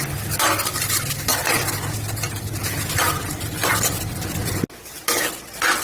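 A spoon stirring chopped vegetables in a pressure cooker pot, scraping and clinking irregularly against the pot's sides, with a sizzle of cooking underneath. A steady low hum runs beneath and cuts off suddenly near the end.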